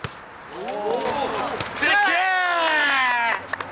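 A jokgu ball kicked once with a sharp knock, followed by several voices crying out together and then one long, drawn-out, falling exclamation.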